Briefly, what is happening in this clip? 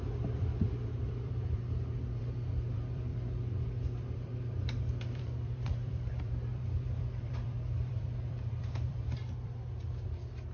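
Steady low rumble or hum.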